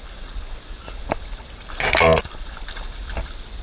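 A hooked bass splashing and thrashing in shallow water at the bank as it is grabbed by hand, with one loud, brief splash about two seconds in and a few small knocks around it.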